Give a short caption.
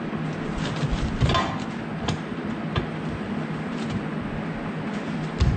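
Irregular clicks and light knocks of a hand tool and stiff electrical wire being worked into a metal outlet box.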